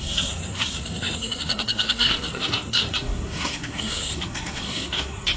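Birds chirping, with a fast run of quick repeated chirps between about one and two and a half seconds in, over a steady high insect whine.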